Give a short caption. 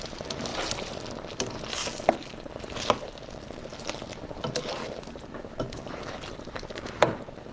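Honey garlic sauce bubbling and sizzling around chicken pieces in a skillet, a steady hiss.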